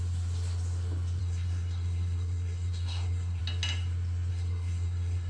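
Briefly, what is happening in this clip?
Strips of ginger frying in hot oil in a pot.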